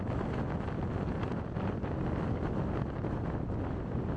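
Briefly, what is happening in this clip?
Wind buffeting the microphone: a steady, loud, low rumbling hiss with no letup.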